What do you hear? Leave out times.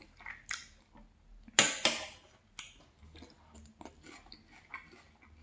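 Close-miked chewing and mouth sounds of someone eating rice and salad. Knife and fork clink and scrape on a plate, with a few sharper clicks standing out now and then.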